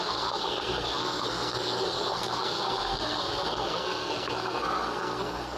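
Steady trickle of water circulating in a home freshwater aquarium, with a faint low hum underneath.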